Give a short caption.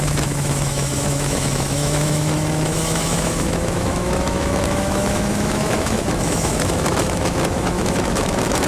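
Onboard sound of a VITA-01 race car at racing speed: its Toyota 1.5-litre four-cylinder engine running hard under heavy wind rush on the microphone.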